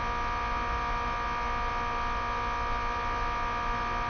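Steady electrical buzzing hum made of several fixed tones, unchanging in pitch and level.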